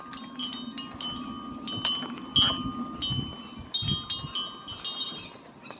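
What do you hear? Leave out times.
Chimes ringing in quick, irregular strikes at a few fixed high pitches, like wind chimes stirred by a breeze, over a low rumble with a few dull thumps.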